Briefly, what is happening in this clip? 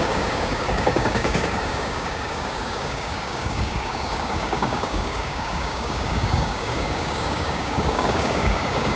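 JR Freight container train hauled by an EF210 electric locomotive approaching and running through the station.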